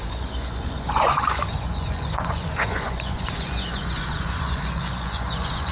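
A brief splash in shallow lake water about half a second in as a released traíra swims off. A sharp click follows about a second later. Under it run a steady low rumble and constant high bird twittering.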